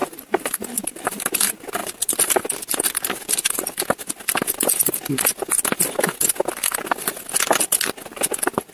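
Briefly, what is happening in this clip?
Plastic LEGO bricks clicking and clattering, many small irregular clicks as hands pick through a pile of loose pieces and press them onto the model.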